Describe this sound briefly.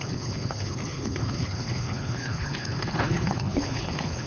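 A steady high-pitched drone of insects in the surrounding vegetation, with faint scattered clicks and ticks over it.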